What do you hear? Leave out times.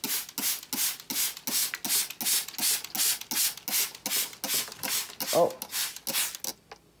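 Hand spray bottle misting a frog terrarium.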